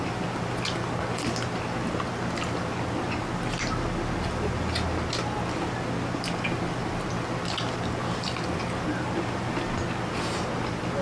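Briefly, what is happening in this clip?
Close-up eating sounds of people chewing cooked octopus and shrimp by hand.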